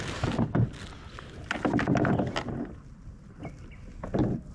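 Water splashing and knocks against the side of a plastic kayak hull, in short bursts: about half a second in, around two seconds in, and briefly near the end.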